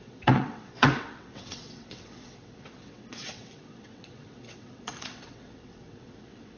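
A plate set down on a table: two sharp knocks about half a second apart, followed by a couple of faint rustles as a small paper packet is handled.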